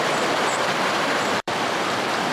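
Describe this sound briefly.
Rushing water of a rocky mountain stream running over riffles, a steady noise.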